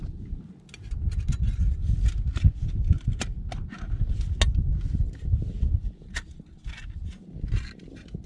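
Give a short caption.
Thin perforated metal camping-stove parts clicking and scraping as they are handled and fitted together, over a low rumble.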